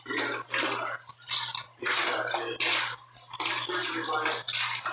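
Hands squishing and turning pieces of pork and chicken in a wet marinade in a plastic basin, making wet squelching sounds in irregular bursts.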